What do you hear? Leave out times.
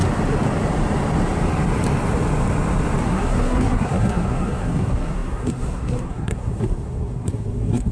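Car driving on a snow-covered road, heard from inside the cabin.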